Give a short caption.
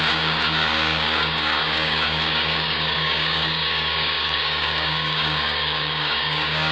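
Tricopter's three electric motors and propellers running steadily, heard close on the craft's own camera microphone.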